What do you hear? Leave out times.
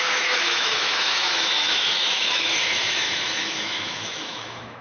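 Handheld power tool cleaning the welded corner seam of a PVC window frame.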